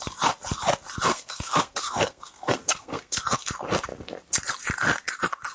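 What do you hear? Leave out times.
A person biting into and chewing a lump of white, powdery ice: a rapid, continuous run of crisp crunches.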